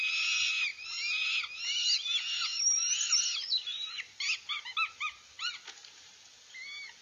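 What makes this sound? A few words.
goshawk chick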